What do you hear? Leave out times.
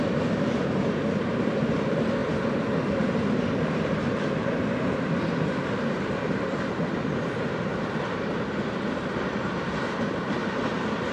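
Freight train tank cars rolling steadily across a steel bridge, a continuous loud rumble and clatter of steel wheels on the rails.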